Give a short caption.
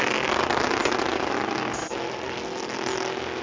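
Pickup truck's engine revving high and held near the top of its rev range while its rear tyres spin in a smoky burnout.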